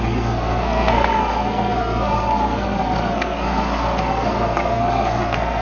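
A siren wailing, its single tone slowly falling in pitch and then rising again near the end, over a steady low hum.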